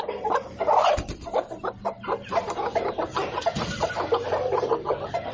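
Aseel chickens clucking and squawking in a coop, a dense run of short calls one after another.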